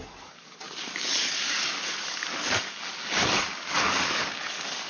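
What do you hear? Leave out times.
Rustling and scraping of a tarp and bedding being handled on a log-and-stick shelter platform.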